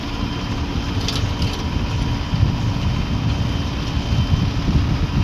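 JCB 3DX backhoe loader's diesel engine running under load as the bucket full of earth is lifted and swung over to the trolley. It is a steady low rumble with an uneven pulse, and a few faint steady whining tones ride over it.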